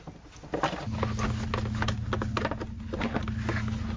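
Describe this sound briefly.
Scattered clicks, taps and rattles of plastic engine and splash-shield covers being handled and clipped into place by hand.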